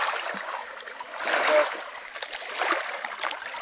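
Water splashing and swishing as a hand landing net is swept through shallow river water around a wading man's legs, in several swells, the loudest about one and a half seconds in.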